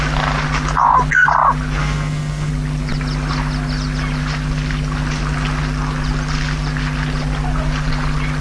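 Two short animal calls about a second in, over a steady low hum and a faint outdoor background.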